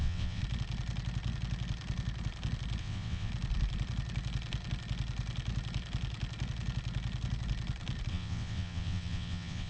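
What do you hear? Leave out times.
Ducati Hypermotard 1100 Evo's air-cooled L-twin idling unloaded through a full Zard exhaust with no dB killer, very loud.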